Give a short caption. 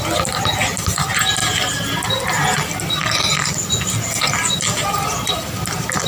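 Tabby cat grooming itself, licking and nibbling its fur: faint wet mouth clicks and rasps at irregular intervals.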